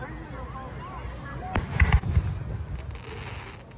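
Aerial fireworks going off: a sharp crack a little under two seconds in, then quickly two loud, deep booms, followed about a second later by a short hiss.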